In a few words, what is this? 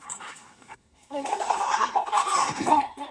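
baby laughter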